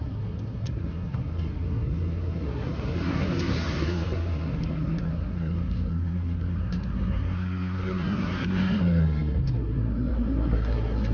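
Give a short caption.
Mitsubishi Fuso truck's diesel engine running steadily.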